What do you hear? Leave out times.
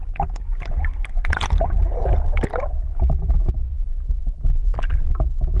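Water gurgling and sloshing around a landing net pushed under the surface, heard from underwater, with a heavy low rumble and irregular splashes.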